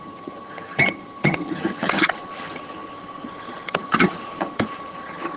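Several sharp taps and knocks from a tablet being written on and handled; the loudest is about one and a half seconds in. A faint steady thin tone runs beneath them.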